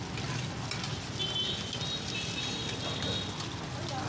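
Cubes of taro rice-flour cake and egg sizzling steadily in hot oil in a large flat iron pan. A metal spatula and ladle scrape and tap against the pan now and then as the food is stirred.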